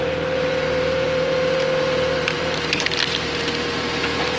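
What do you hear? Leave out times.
Cat 259D compact track loader's diesel engine running under load with a steady hydraulic whine, its reversing alarm beeping in three spells of about five beeps each.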